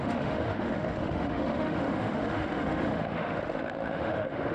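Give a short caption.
Mil Mi-8 helicopter flying low and close: the main rotor beating over the steady running of its twin Klimov turboshaft engines.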